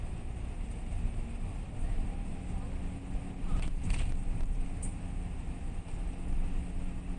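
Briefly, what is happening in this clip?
Interior of a moving KMB bus at highway speed: a steady low engine and road rumble with an engine drone that shifts in pitch a few times.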